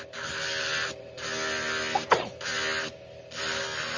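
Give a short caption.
Electric motor with a grinding disc on its shaft running steadily, as a wooden sickle handle is pressed against the spinning disc in repeated passes.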